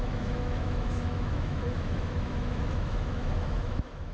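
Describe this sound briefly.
Walt Disney World monorail running along its beamway, heard from inside the car: a steady, loud rumble and running noise with an electric motor whine that slowly falls in pitch.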